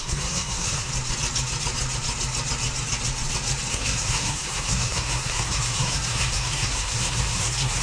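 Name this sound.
car engine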